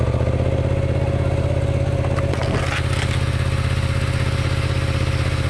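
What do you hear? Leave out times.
Yamaha MT-07's 689 cc parallel-twin engine running steadily at low road speed.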